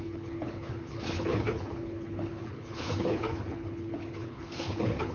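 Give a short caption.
Snack-tub filling line fed by a multihead weigher, running in a steady cycle.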